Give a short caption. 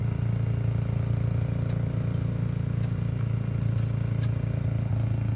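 Portable hot-air heater running steadily, pushing air through a flexible duct hose: a loud, unbroken low drone with a few faint clicks.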